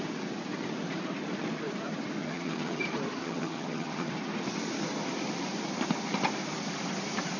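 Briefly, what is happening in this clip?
Miniature steam train running, heard from a passenger car.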